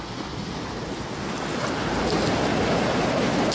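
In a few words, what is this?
ocean waves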